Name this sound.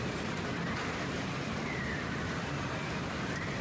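skinning machine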